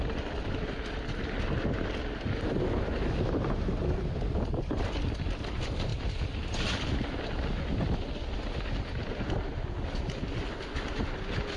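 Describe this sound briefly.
Steady wind noise buffeting the microphone of a camera riding along on a mountain bike, mixed with the rumble of the bike rolling over the trail.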